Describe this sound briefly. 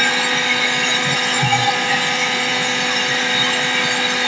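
Hand-held hair dryer running steadily, its motor hum and rush of hot air blowing onto a refrigerator's frosted evaporator coil to melt the built-up ice.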